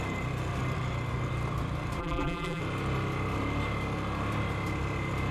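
Polaris ATV engine running steadily while the quad is ridden along a rough dirt trail, with a thin steady high whine above the engine note.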